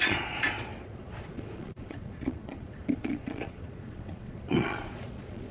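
Metal parts clattering against a Honda K24 aluminium engine block, then scattered light clicks, and a short dull knock near the end as a rubber mallet taps on the block.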